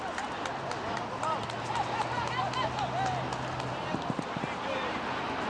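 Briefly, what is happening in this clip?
Soccer players and sideline voices shouting and calling across the field in short bursts over open-air field noise, with scattered sharp clicks.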